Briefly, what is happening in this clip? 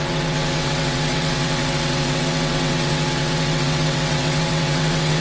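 Steady electrical mains hum with a faint hiss, unchanging throughout.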